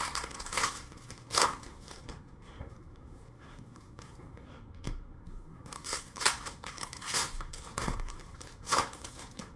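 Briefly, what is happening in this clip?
Trading-card pack wrappers being torn open and crinkled, with cards shuffled and handled.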